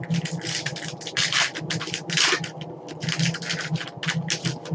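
Trading cards being flipped through and slid against one another by hand: an irregular run of light clicks and swishes, several a second.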